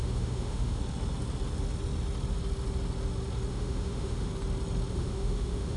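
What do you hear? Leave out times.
A moving car's engine and road noise heard from inside the cabin.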